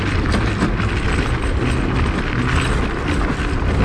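Wind rushing over the microphone and tyres rattling on a gravel road as a Zero 10X electric scooter rolls downhill; a steady, heavy rumble.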